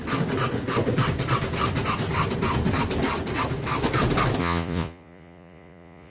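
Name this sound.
model train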